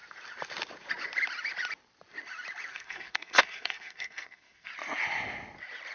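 Baitcasting reel being cranked in short bursts of whirring with scattered clicks, and one sharp click about three and a half seconds in.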